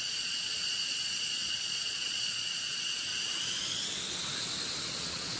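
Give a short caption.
F-15 fighter's jet engines whining on the ground.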